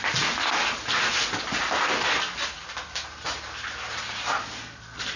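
Irregular scuffing and rustling of footsteps and movement on a gritty floor, with the short echo of a small stone chamber; the scuffs come thickest in the first half.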